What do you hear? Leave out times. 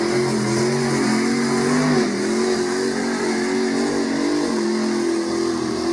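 A pulling truck's engine running hard under load.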